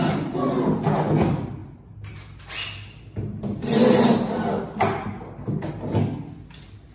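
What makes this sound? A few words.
power drill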